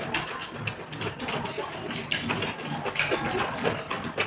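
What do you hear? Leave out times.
Close-up eating sounds: wet chewing, lip smacks and small clicks as two people eat chicken biryani by hand, fingers working the rice on their plates.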